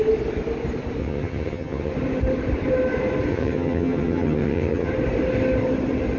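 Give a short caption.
Aircraft engines running as a steady drone, with a humming tone that shifts slightly in pitch over a low rumble.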